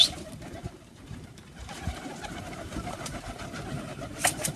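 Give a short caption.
Tippler pigeons cooing in a low, steady murmur.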